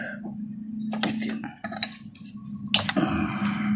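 Metal hand tools clicking and clinking against a Vespa scooter engine as a mechanic works its top nuts with a T-handle socket wrench: a few sharp clicks, one about every second, over a low steady hum.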